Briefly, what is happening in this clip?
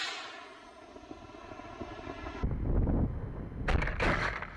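Model rocket launch: a short beep and a click.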